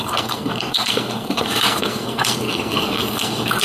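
Close-miked chewing of crispy fried dried fish and rice, with sharp crunches and mouth clicks now and then.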